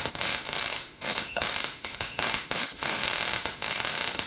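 Wire-feed (MIG) welder arc crackling and sizzling while tack-welding square steel tubing, in a run of bursts with brief breaks between them.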